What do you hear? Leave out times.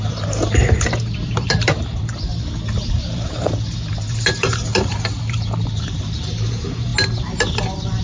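Metal spoon and ladle clinking and scraping against a ceramic bowl and plates while eating, many short sharp clinks spread through.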